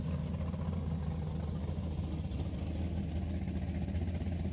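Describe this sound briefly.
Drag race cars' engines revving and accelerating hard.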